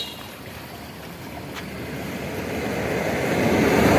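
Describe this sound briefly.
A road vehicle driving past.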